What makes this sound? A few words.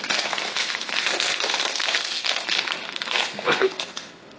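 crinkling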